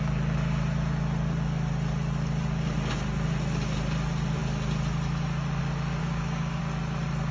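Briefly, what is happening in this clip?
Grillo 10.27 ride-on slasher's engine running steadily under load as it slashes grass and lantana.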